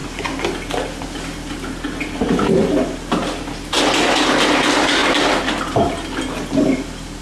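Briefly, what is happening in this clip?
Kitchen handling sounds while making coffee: scattered knocks and clunks of cartons and a coffee carafe being picked up and set down on a granite counter.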